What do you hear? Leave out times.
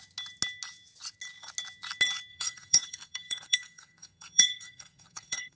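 Metal spoon clinking and scraping against a ceramic bowl as chilli-salt-lime dipping sauce is stirred and mashed, the bowl ringing briefly after each quick tap.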